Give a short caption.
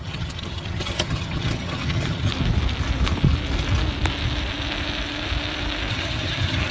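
Wind buffeting a handlebar-mounted camera on a moving bicycle, with tyre rumble on rough asphalt and a few sharp rattling clicks from the bike.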